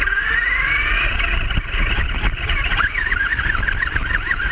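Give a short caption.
Traxxas Rustler RC truck driving fast with its motor and drivetrain whining, the pitch rising and falling with the throttle, over the rumble of its tyres on pavement and grass. The sound drops out briefly a few times when it lets off.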